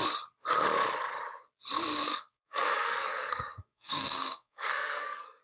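A woman mimicking snoring: about six breathy snores in a row, roughly one a second, with short quiet gaps between them.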